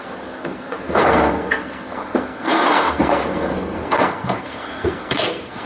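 Kitchen handling noises: a loud knock and clatter about half a second in, then several more knocks and rattles of things being handled.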